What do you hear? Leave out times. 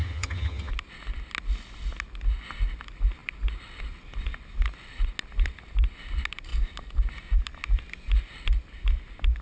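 A runner's footfalls picked up through a body-worn action camera.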